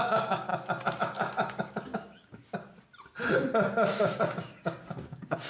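Two men laughing hard, rhythmic bursts of laughter that fade after a couple of seconds and break out again about three seconds in.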